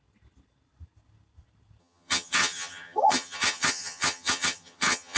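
Fireworks going off in quick succession: after a quiet start, a rapid run of about a dozen sharp bangs, with one more bang near the end.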